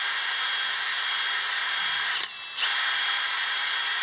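Cordless drill running at speed with a thin metal rod spinning in its chuck, a steady high whine over the motor noise. It stops briefly about two and a half seconds in, then spins back up.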